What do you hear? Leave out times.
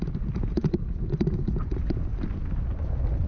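Mountain bike rolling fast down a rocky dirt singletrack: wind buffeting the microphone with a constant low rumble, and the tyres and frame knocking and rattling over stones and ruts.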